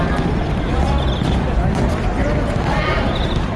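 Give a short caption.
A volleyball repeatedly set overhead with the fingertips.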